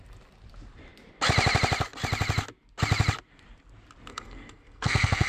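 Airsoft gun firing rapid full-auto bursts: two short bursts close together, another shortly after, then a longer burst near the end.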